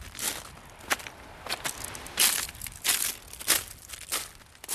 Tadoussac, QC, Canada - Walk on a pebble beach at Tadoussac
Walk on a pebble beach at Tadoussac
REC: Zoom H4N